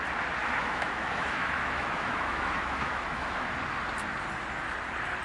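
Steady outdoor background noise, an even rushing hiss much like distant road traffic, with a few faint clicks.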